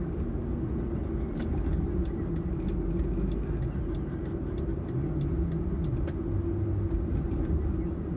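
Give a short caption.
Steady low rumble of a car's engine and tyres heard inside the cabin while driving in city traffic.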